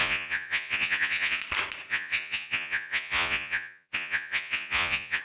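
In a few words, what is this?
car repair work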